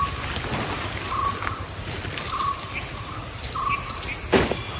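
Steady high-pitched insect chorus of crickets or cicadas, with a bird's short call repeating about once a second. A single sharp knock a little over four seconds in.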